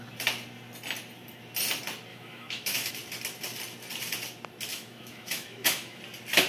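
Dental instruments clicking and tapping at the orthodontist's chair during bracket bonding: irregular light metallic clicks, the loudest two near the end, over a low steady hum that stops near the end.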